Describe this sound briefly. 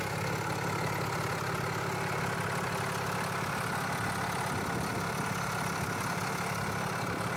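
6.7-litre Cummins turbo-diesel inline-six of a 2019 RAM 5500 idling steadily, heard close with the hood open.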